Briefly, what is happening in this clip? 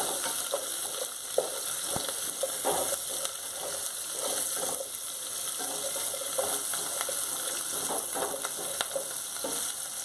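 Small onions (shallots) sizzling steadily in hot sesame oil, with scattered crackles and the scrape of a spatula stirring them in the pot.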